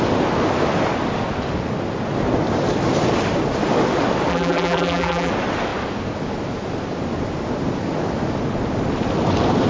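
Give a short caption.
Atlantic surf breaking on the shore.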